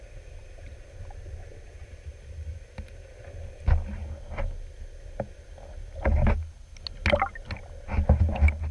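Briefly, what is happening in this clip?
Muffled underwater sound through a GoPro's waterproof housing: a low rumble with a faint steady hum and scattered sharp clicks and knocks.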